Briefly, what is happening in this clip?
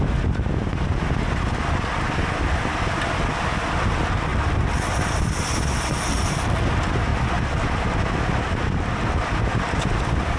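Heavy wind buffeting on the microphone of a GoPro riding on a racing bicycle at speed: a loud, steady low rumble.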